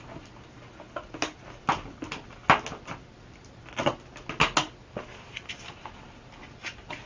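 Hands taping a foam board fuselage: scattered crackles and clicks of tape being stretched and pressed down along the board's corner, with a few sharper clicks and knocks, the loudest about two and a half seconds in.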